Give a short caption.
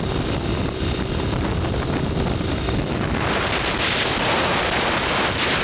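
Motorcycle engine running at road speed, with loud, steady wind noise on the microphone.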